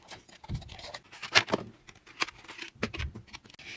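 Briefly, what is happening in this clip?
Cardboard box and packaging handled during unboxing: scattered light clicks and scrapes as the flap is opened and the contents are lifted out.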